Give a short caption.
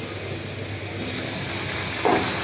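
A metal spoon clattering and scraping against metal cooking pots in bursts.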